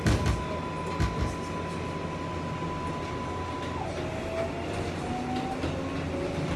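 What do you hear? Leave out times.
New York subway 7 train running on the elevated line, heard from inside the car.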